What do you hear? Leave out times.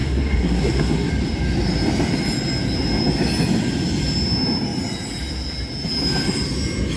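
Freight train's container wagons rolling past: a steady rumble of steel wheels on rail with regular clicks over the rail joints and a high wheel squeal that swells and fades.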